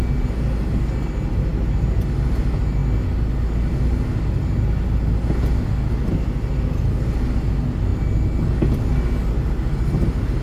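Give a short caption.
Steady low rumble of a car on the move, with a few faint clicks over it.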